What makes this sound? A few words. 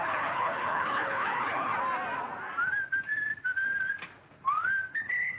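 laughter, whistling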